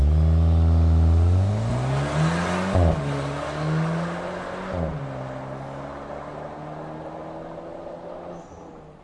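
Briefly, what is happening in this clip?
Skoda Superb 4x4 engine revved through an NBDE stainless-steel cat-back exhaust with its electric valves open.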